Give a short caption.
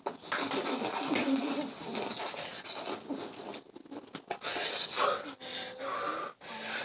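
A child's breathy huffing and hissing in irregular bursts, mixed with the rustle and swish of quick movement.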